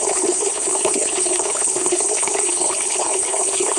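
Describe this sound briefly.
Spring water welling up and gushing steadily from the ground, an even, unbroken bubbling rush. Above it runs a steady high-pitched trill, likely insects.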